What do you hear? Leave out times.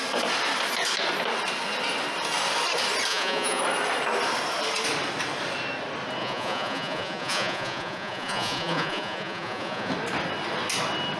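Car assembly-line floor noise: a steady hall background with scattered clicks, knocks and clanks of parts and tools being handled.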